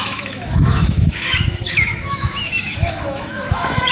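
Small birds chirping and calling over one another, with a burst of low rumbling thumps about a second in.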